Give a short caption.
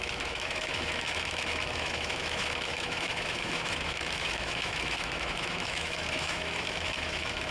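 Steady road and tyre noise inside a car cruising at motorway speed on a wet road, with a dense crackle of small ticks over it.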